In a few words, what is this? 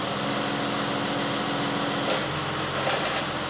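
tractor engine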